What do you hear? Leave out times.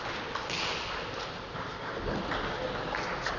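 Table tennis balls clicking sharply off bats and tables at irregular intervals, a few separate ticks over steady background noise.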